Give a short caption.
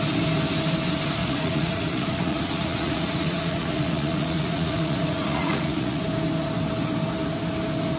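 Hot dog slices sizzling in a sauté pan over a gas burner against a steady mechanical hum and rumble.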